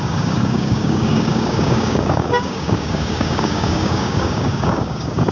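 Motorcycle running at road speed with steady engine and road noise, and a single short horn toot about two and a half seconds in.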